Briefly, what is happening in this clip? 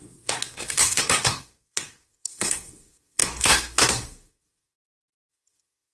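Plastic snap-in clips of an Acer Predator laptop's display bezel popping loose as the bezel is pried off with a plastic card.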